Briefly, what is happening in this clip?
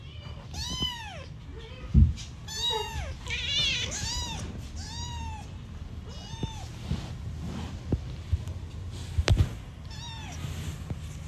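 Newborn kittens mewing.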